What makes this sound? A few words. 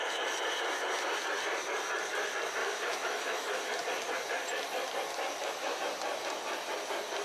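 model steam locomotive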